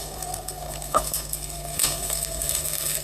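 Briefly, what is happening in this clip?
A few scattered clicks and knocks.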